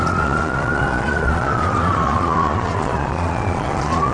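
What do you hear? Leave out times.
An emergency-vehicle siren wailing.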